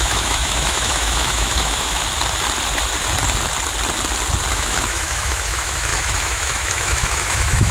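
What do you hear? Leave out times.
A steady, even hiss like rain or running water.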